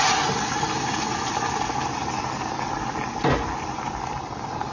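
Chicken broth pouring into a hot pot of sautéed rice and sizzling, strongest at first and settling into a steady bubbling hiss. A single sharp knock about three and a half seconds in.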